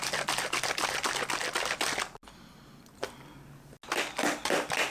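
Bottle of protein shake shaken hard to mix in powder that has settled unmixed at the bottom: a fast run of knocks and rattles for about two seconds, a pause of about a second and a half with a single click, then shaking again.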